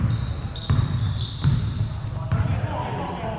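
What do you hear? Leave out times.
Basketball game on a wooden gym floor: the ball bouncing as players dribble, with players' voices calling out across the court, echoing in a large hall.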